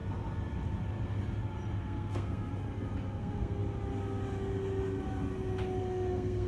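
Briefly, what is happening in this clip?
Running sound inside a JR East E721-1000 series electric train: a steady rumble of wheels on rail.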